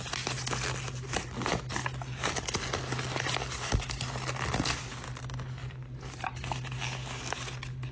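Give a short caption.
Hands tearing open and crinkling blind-bag toy packaging, a continuous crackle with scattered sharp snaps.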